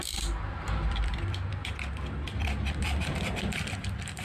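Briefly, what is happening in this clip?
Clear plastic packets crinkling and rustling as they are handled, with many short clicks and taps of the hard plastic parts inside and some low handling bumps.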